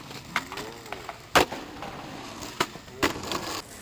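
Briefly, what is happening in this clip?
Skateboard wheels rolling on concrete and asphalt, with several sharp clacks of the board popping and landing.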